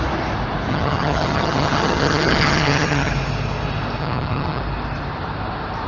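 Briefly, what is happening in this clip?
City buses and street traffic driving past: steady engine and tyre noise with a low rumble.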